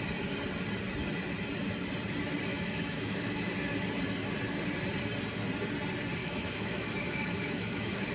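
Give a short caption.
Coal train's hopper wagons rolling past close by, a steady loud noise of steel wheels running on the rails.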